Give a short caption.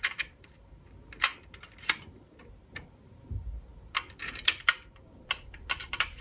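Irregular small hard clicks and clacks of die-cast toy cars being handled, set down and knocked together.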